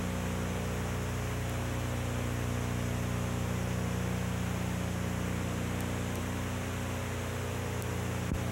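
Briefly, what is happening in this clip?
Steady electrical hum with hiss, the noise of an old film soundtrack transferred to video.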